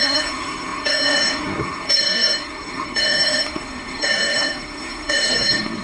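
Car's dashboard warning chime beeping about once a second, each a short single-pitched tone, over a faint steady hum.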